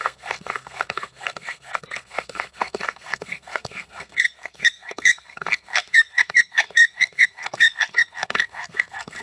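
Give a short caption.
Spruce bow drill being worked fast.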